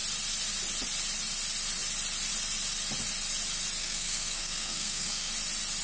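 Grated radish and green peas sizzling steadily in hot oil in a kadai.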